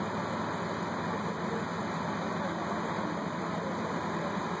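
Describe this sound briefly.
Steady drone of fire apparatus engines running at the fireground, a constant mechanical rumble with a wash of noise over it.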